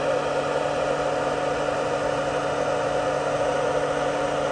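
Steady electrical whir and hum from a 500 W pure sine wave power inverter running under a light load, with a constant thin whine over it.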